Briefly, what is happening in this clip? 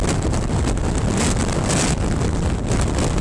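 Steady wind rush over the microphone, with the engine and tyre noise of a BMW 1200 Adventure's boxer-twin motorcycle cruising at speed underneath.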